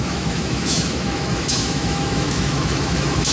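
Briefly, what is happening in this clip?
Passenger train running.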